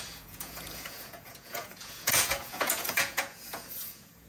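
Plastic and metal parts inside an opened Macintosh II case clicking and knocking as hands work around the drive tray and its cables. There is one sharp click about halfway through, then a few lighter clicks and rattles.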